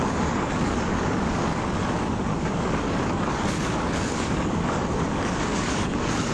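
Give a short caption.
Steady rush of wind on the microphone, mixed with the motorcycle's road and engine noise as it rides along at speed.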